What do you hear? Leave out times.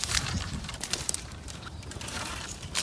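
Footsteps and rustling in dry fallen leaves under a bare young fruit tree, with scattered sharp crackles and clicks. The crackling comes in short spells.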